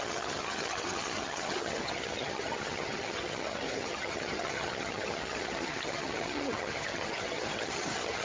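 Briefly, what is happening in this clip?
River water running steadily.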